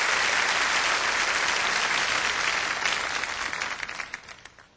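A large congregation applauding. The applause is steady at first, thins into scattered claps after about three seconds, and dies away near the end.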